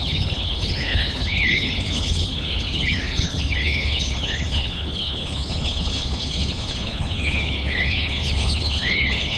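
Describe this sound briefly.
A chorus of small birds chirping and twittering, many short overlapping calls, over a steady low hum.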